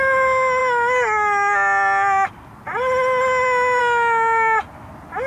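Pit bull dog howling: two long, steady howls of about two seconds each, the first dropping a little in pitch partway through, then a short yip near the end.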